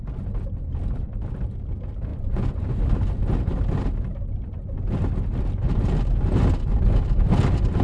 Kramfors N, Sverige - Snowy mountain drive in old Volvo
Movable recording from inside my old Volvo on snowy bumpy roads in the mountains down to a less bumpy coastland rainy urban place, and the car (which isn´t in very perfect state) made some wonderful composition by itself - so i had to record this. The actual road is the mountain road between Sollefteå and Örnsköldsvik. When the recording is starting we´re somewhere around Gålsjö and when it is stopping we´re in Örnsköldsvik city by the seacoast. The climate changes as the vehicle moves more down to the sealevel. More high up there is a lot of snow (and problems with the state of the road aswell).
Some notes written on the 3rd jan 2012:
the actual car journey was made in december, around the 8th 9th or
something thereabout - and captures a sound i have been hearing for
years in my car - - that only comes through under some special
conditions - it´s like the weather humidity is affecting the
squeeking... well you will hear - it´s not very special except this
10 December 2011, 13:30